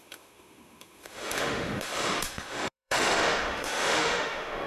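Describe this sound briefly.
20-bore shotgun and other guns firing at driven pheasants.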